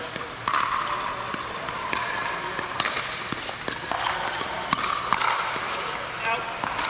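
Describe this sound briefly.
Pickleball paddles striking a plastic pickleball: repeated sharp pops at irregular intervals, over indistinct voices from players.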